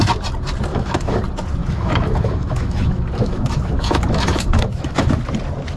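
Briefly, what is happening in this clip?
Irregular clicks, knocks and slaps as a sheepshead is unhooked with a metal dehooker and handled on the deck of a small skiff.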